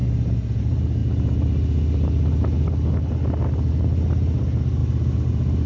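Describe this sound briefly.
Motorcycle engine running steadily while riding, with wind and road noise.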